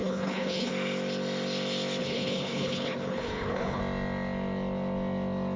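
Air compressor running with a steady, even hum, and a paint spray gun hissing in short bursts during the first half. A low rumble comes in about three seconds in.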